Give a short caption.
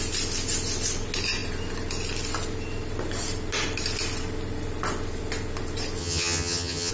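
Metal spoon stirring thick dhokla batter in a stainless-steel bowl, with repeated clinks and scrapes against the bowl's side. A steady low hum runs underneath.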